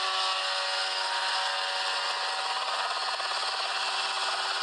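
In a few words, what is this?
helicopter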